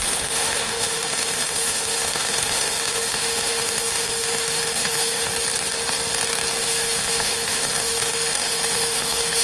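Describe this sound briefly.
Stick-welding arc from a Mastercraft arc welder running a bead on steel plate, set to DC electrode positive at about 70 amps.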